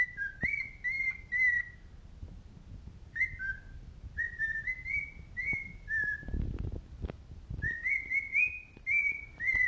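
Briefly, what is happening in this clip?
Male cockatiel whistling six phrases of quick, clear notes. Each note slides up and drops, and each phrase repeats much the same pattern, with short pauses between them.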